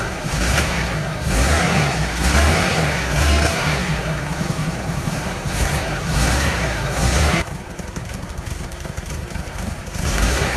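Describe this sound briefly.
First start of a 1973 VW T2 bus's stock 1600cc air-cooled flat-four on a freshly fitted Weber 32/36 carburettor.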